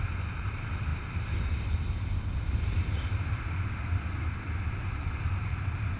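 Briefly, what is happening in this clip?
Wind rushing over the microphone in gliding flight under a tandem paraglider: a steady deep buffeting rumble with a constant hiss above it.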